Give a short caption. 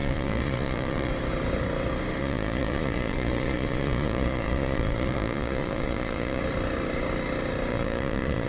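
Motorcycle engine running steadily under way on a dirt track.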